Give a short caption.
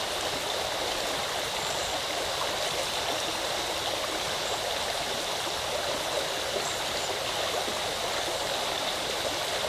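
Shallow river water running steadily, an even rushing of the current.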